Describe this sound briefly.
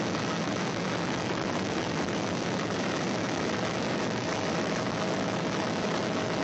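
Bell 206B-3 JetRanger III helicopter in flight, heard from inside the cabin: a loud, steady rush of turbine and rotor noise, with faint whining tones that come and go.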